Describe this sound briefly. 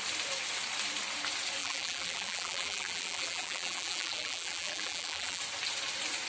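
Hot oil sizzling and crackling steadily in a kadai as chili paste fries in it, being cooked until its raw smell goes.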